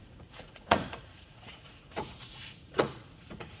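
Hard plastic truck grille being handled: four or five sharp knocks and clunks, the loudest about a second in.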